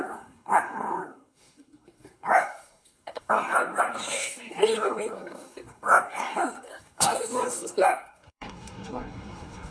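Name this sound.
dog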